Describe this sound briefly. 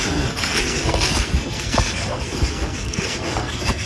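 Footsteps through dry fallen leaves and twigs on a woodland path: a steady walking pace of leaf rustle and crackle.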